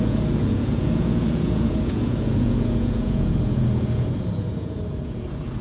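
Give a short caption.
Inside a MAZ 203 city bus.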